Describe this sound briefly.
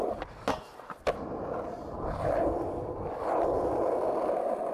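Skateboard wheels rolling steadily over concrete and asphalt, broken again and again by the sharp snaps of ollies and the clacks of the board landing.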